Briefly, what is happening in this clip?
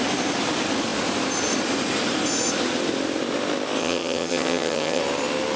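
Dense motorbike and scooter traffic streaming past: a steady, loud wash of many small engines running together.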